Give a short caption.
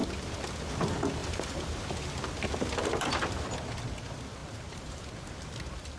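Steady rain falling over a low, steady rumble.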